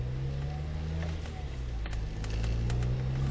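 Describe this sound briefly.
Car engine and road noise heard inside the cabin.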